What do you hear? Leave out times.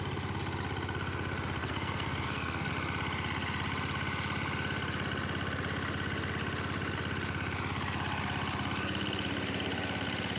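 Apollo mini tractor's engine running steadily while driving a rear rotary tiller through soil, with a steady high whine over the engine note.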